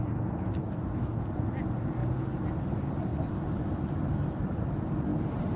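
A steady low background rumble, with a few faint, short bird calls scattered over it from the waterbirds feeding on the river.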